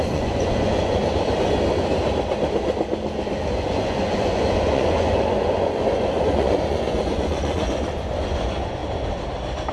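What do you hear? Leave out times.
Freight train cars rolling past.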